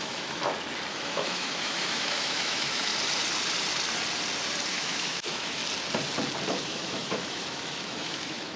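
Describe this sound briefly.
Sauce sizzling in a hot wok as canned ketchup is poured into the oil and stirred with a metal ladle.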